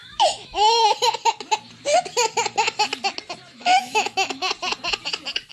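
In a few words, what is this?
baby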